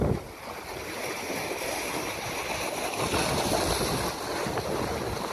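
Sea water washing in among shoreline rocks: a steady surf wash that swells a little in the middle and eases toward the end. A brief gust of wind hits the microphone at the very start.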